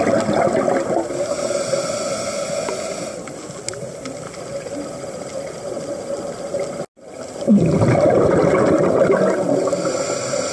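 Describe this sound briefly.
A splash as a diver drops into the sea.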